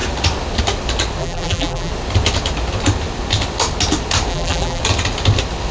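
Typing on a computer keyboard: irregular key clicks, a few a second.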